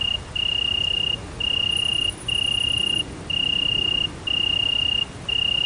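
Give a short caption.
An insect singing at night.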